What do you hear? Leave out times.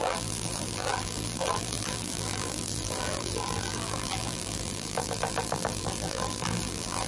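Diced yellow onion frying in melted butter in a pot with a steady sizzle, as the onions are browned.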